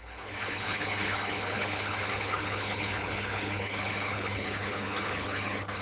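Myford metalworking lathe running steadily: a motor hum with a thin, high steady whine over it, spinning down and fading out near the end.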